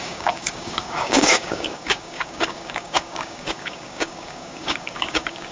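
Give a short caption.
Close-miked chewing of soft, creamy cream-sauce pasta with mushrooms: wet mouth clicks and smacks, steady through. Three louder, longer noises stand out.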